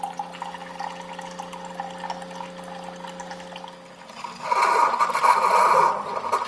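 Keurig single-serve brewer running with a steady hum, then hot cocoa pouring from the spout into a glass mug, much louder from about four and a half seconds in.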